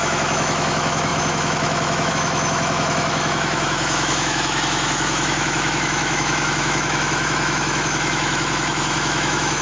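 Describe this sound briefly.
Freshly rebuilt Doosan D34P four-cylinder turbo-diesel engine idling steadily on a test run.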